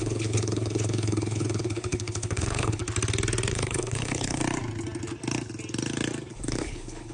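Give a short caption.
TaoTao pit bike's small single-cylinder four-stroke engine idling steadily.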